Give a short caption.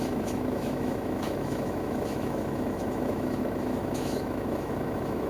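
Mercedes-Benz Citaro facelift city bus engine idling steadily at a stop, heard from behind the bus, with a few faint short clicks over it.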